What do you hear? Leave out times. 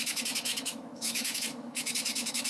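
Nail buffer block rubbed back and forth over fingernails in quick rasping strokes, in several short runs with brief pauses between. This is the nail surface being buffed before gel is applied.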